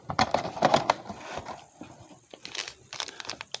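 Foil packs of Panini Mosaic basketball cards crinkling as they are handled and taken out of the box, with a run of quick crackles in the first second and sparser, quieter rustling after.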